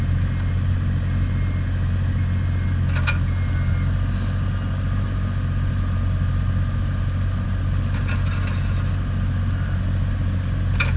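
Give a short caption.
Diesel engine of a 2014 JCB 8016 mini excavator running steadily.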